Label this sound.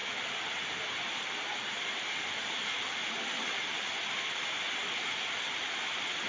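warehouse ambience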